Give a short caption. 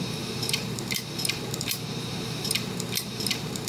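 Opened hard disk drive running with a steady whir from its spinning platter and motor.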